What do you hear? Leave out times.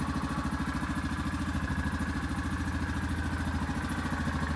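Yamaha Kodiak 450 ATV's single-cylinder four-stroke engine idling steadily.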